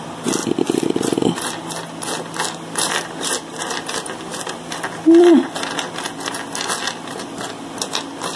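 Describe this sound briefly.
Small metal and plastic earrings clicking and rattling against each other as a heap of costume jewelry is picked through by hand.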